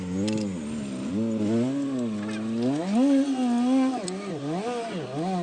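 A cat yowling: one long, drawn-out call whose pitch wavers slowly up and down, rising highest a little past halfway.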